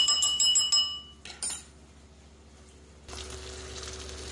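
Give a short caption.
A fork beating eggs in a bowl.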